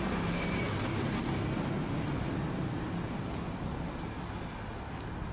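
Road traffic: a vehicle's engine and tyres pass close by, loudest about half a second in, then the noise slowly fades under a steady low engine hum.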